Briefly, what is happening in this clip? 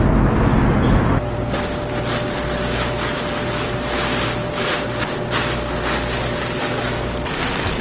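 Clear plastic bags crinkling and rustling as raw pork loins are handled in steel trays, with scattered clicks and knocks over a steady kitchen hum.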